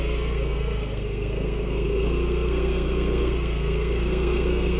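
Motor scooter engine running steadily as it is ridden, a loud low drone that dips slightly about a second in.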